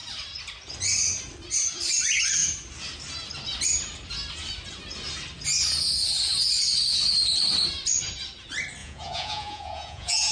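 Aviary birds, cockatiels and small finches, chirping and calling over one another in many short overlapping notes. A dense spell of high chattering comes about five and a half seconds in, and a run of lower repeated calls near the end.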